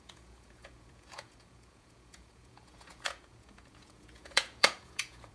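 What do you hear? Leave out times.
Small plastic clicks and snaps of a Yashica T4 compact film camera being handled.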